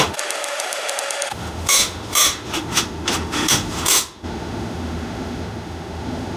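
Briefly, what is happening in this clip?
Mallet blows on sheet steel clamped in a bench vise, in two quick runs of about eight even strikes each, bending the plate. Later come scattered short metalworking noises: brief scraping bursts and knocks.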